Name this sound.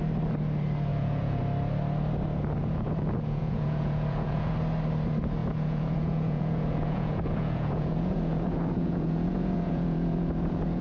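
UTV engine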